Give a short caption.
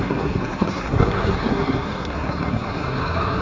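Mahindra 605 DI tractor's diesel engine running under load, its pitch rising and falling as the tractor drives and works its front-end loader.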